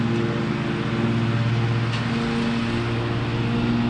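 Toro TimeCutter zero-turn mower's engine running steadily at one speed, blades engaged while mowing.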